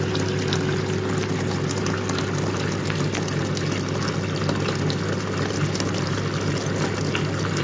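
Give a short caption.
Würth Biomatic parts-washing fountain running: its circulation pump hums steadily while the cleaning fluid pours from the flexible nozzle and trickles over an aluminium intake manifold into the basin.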